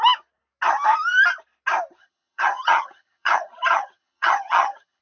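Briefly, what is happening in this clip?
A dog barking and whining in short, high-pitched yelps, about a dozen in a row, with the pitch sliding up and down within several of them.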